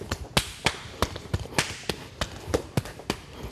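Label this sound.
hand slaps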